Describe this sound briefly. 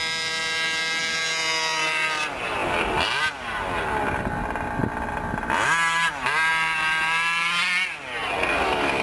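Losi 5ive-T RC truck's small two-stroke gas engine revving up and falling back over and over as it is driven, with stretches held at a steady pitch.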